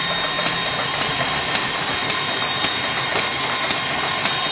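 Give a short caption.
Small geared DC motor of a homemade mini drilling rig running steadily, turning the drill bit into wet soil, with a steady high-pitched whir.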